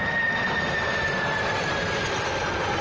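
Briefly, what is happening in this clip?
Boeing 747-400 freighter's four turbofan engines whining and rushing on low final approach as it passes close overhead.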